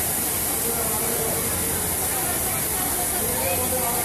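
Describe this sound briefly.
Steady hiss and hum of a busy garment-factory sewing floor, with indistinct voices chattering in the background.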